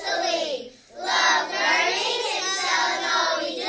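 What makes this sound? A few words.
children chanting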